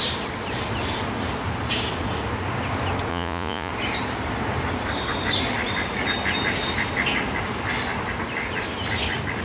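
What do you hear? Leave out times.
Ducks on the water calling in rapid runs of short notes, several times.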